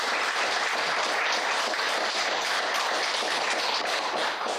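Audience applauding: dense, steady clapping that dies away at the end.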